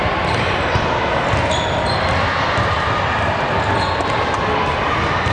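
Basketball being dribbled on a hardwood gym court during a youth game, with repeated bounces and brief high squeaks of sneakers, over the steady background noise of the hall.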